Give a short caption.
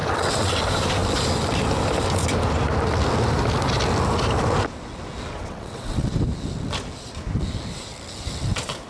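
BMX bike tyres rolling over brick and concrete pavement, a steady rumble full of rattles and clicks from the bike.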